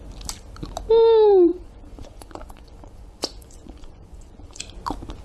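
Woman eating a heart-shaped lollipop with scattered short, wet mouth clicks and smacks. About half a second in she gives a loud hummed "mm" that falls slightly in pitch.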